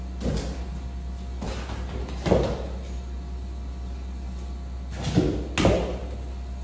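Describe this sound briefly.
Soccer ball kicked against a wall and bouncing on a tiled floor: about five separate thuds.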